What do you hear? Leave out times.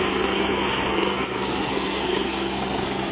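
Helicopter running on a helipad, its turbines and rotor making a steady hum under a broad rushing noise.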